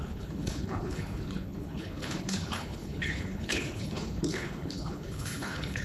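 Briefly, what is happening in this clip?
People eating by hand: chewing and wet mouth sounds, with soft irregular clicks and squishes as fingers mix rice on plates.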